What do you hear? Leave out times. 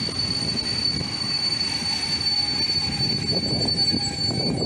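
Locomotive-hauled Intercity passenger train running into the platform at speed, with a loud rumble of passing coaches.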